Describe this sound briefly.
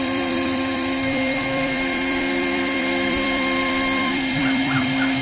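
6040E CNC milling machine's spindle running and its cutter milling a metal plate: a steady whine made of several constant tones over an even hiss.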